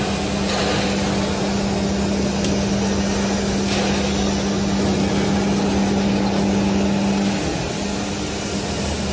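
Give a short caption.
Hydraulic plate rolling machine running as it rolls a steel sheet.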